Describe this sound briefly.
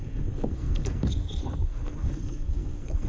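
Wind noise on a GoPro's microphone over water moving around a kayak.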